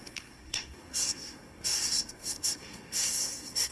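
Felt-tip marker strokes scratching across paper in short, high, rasping bursts. A single sharp click comes about a second in.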